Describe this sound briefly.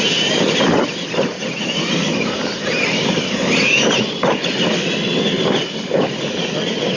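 Radio-controlled monster trucks racing on dirt, their motors whining up and down in pitch, with several sharp thuds as the trucks hit and land off jump ramps.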